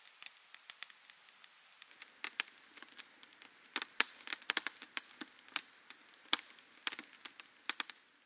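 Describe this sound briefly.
Wood fire of split kindling and twigs crackling, with many sharp snaps and pops.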